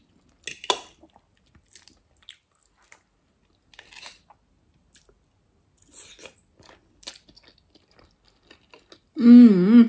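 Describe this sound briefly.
Close-up chewing and wet mouth sounds of someone eating tuna pasta salad.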